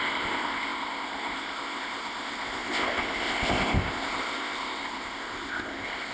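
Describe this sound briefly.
Whitewater rapids rushing loudly around a kayak as it runs down the river, with the splash of the waves against the boat.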